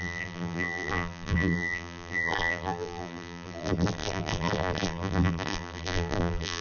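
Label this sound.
appliance beep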